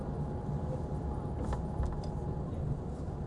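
Steady low rumble of a moving road vehicle heard from inside it, engine and road noise together, with a few short clicks or rattles about one and a half seconds in.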